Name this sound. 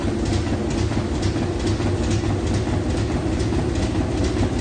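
diesel engine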